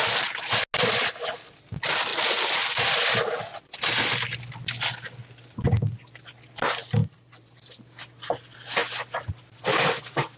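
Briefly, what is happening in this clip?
Clear plastic packaging bag rustling and crinkling in irregular bursts as it is pulled off and handled, with a few sharp clicks.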